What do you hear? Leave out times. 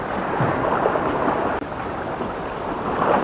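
Sea waves washing on the shore.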